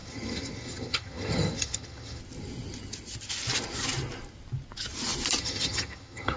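Light rustling and scattered small clicks from hands working on battery pack parts, with one sharper click about five seconds in.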